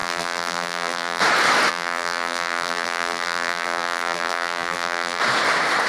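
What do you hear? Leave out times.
Audience applauding.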